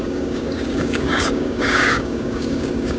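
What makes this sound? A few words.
yarn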